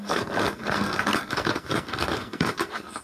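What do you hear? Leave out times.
Hand rummaging through markers and crayons in a plastic pumpkin bucket.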